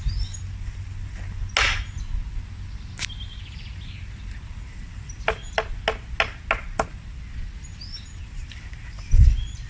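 Small scissors snipping through a cloth sail: a sharp snip about one and a half seconds in, another a moment later, then a quick run of six snips at about four a second. A dull bump near the end, with faint bird chirps behind.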